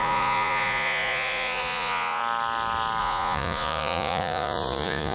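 Radio-controlled aerobatic model airplane's engine and propeller droning steadily, the pitch falling slowly. The sound jumps abruptly about three and a half seconds in.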